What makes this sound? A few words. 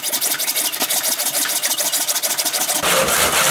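hand saw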